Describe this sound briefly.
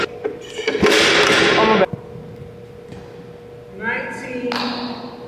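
Footballs flying in a catching drill.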